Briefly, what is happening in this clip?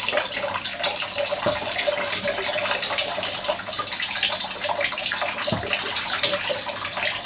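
Kitchen faucet running steadily, its water splashing over a wet cat's fur into a stainless-steel sink as the cat is rinsed.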